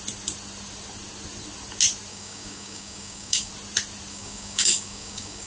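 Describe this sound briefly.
Lock pick and tension wrench clicking in the keyway of a Master Lock M5 padlock as it is picked: about fifteen short, sharp clicks at irregular intervals, faint overall.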